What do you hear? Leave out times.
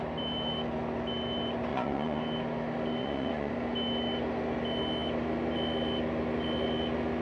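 Heavy construction equipment engine running steadily.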